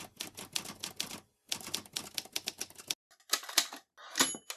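Manual typewriter keys striking in quick runs, with short pauses about a second and a half and three seconds in. Near the end a bell rings, the typewriter's end-of-line bell.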